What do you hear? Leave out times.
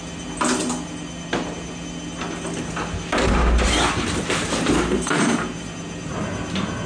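An apartment front door being opened and shut in a small hallway. A few light clicks come first.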